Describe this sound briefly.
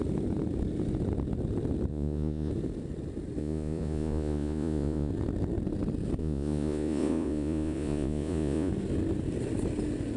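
Honda V-twin dual-sport motorcycle running on the move on gravel and dirt tracks, with wind rushing over the bike and the mount-side microphone.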